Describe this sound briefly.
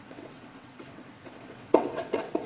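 Hands handling wiring and a small switch inside a plywood table-saw base: light clicks and rustles.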